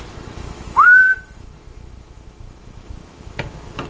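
One short whistle, rising in pitch, about a second in, whistled into the microphone of a Kenwood TS-440 to drive it on single sideband for a power-output test; a few faint clicks around it.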